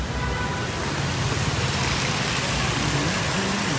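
Steady outdoor street noise from road traffic, an even hiss that grows slightly louder about halfway through.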